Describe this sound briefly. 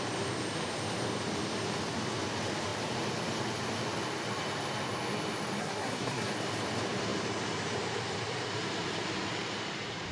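Class 59 diesel locomotive passing close by.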